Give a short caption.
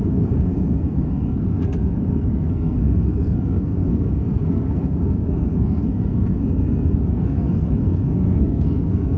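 Steady cabin noise inside an airliner climbing after takeoff: a loud, even rumble of jet engines and airflow, strongest in the low range.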